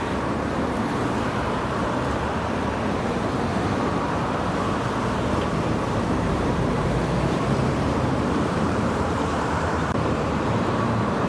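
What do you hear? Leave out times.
Steady street traffic noise from passing cars.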